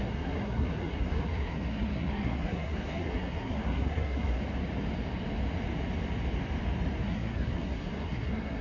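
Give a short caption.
Intermodal container freight train rolling past: a steady low rumble of the wagons on the rails, with occasional faint clicks from the wheels.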